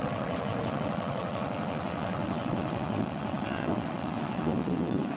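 Engine of a Northwest 80D crawler crane running steadily under load, a loud, fast, even rumble.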